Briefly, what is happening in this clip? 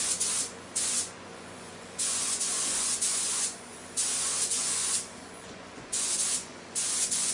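Compressed-air gravity-feed spray gun hissing as paint is sprayed onto a metal frame.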